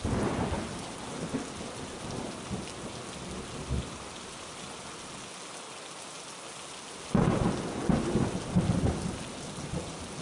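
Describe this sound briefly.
Thunderstorm.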